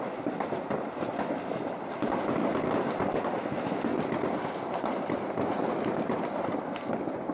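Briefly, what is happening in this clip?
Many fireworks going off across a town: a continuous, dense crackle of bangs and firecrackers.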